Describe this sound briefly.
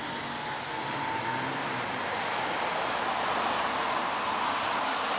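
Road traffic at a town intersection: cars and vans passing, their tyre and engine noise swelling and fading several times, with two sudden drops in level.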